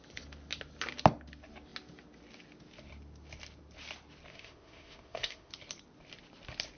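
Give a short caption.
A silicone spatula mashing and smearing soft cream cheese in a glass bowl, with irregular wet squishes and small clicks and scrapes against the glass.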